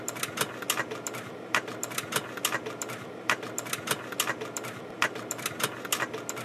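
Irregular clicking, three or four clicks a second, over a steady hiss, like a typewriter's clatter.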